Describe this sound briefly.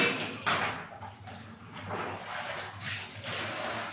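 Water poured from a plastic hand scoop over dishes and plastic containers in a plastic basin, splashing in several separate pours.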